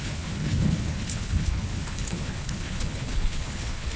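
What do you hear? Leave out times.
Steady rain falling, with rolling thunder rumbling low underneath.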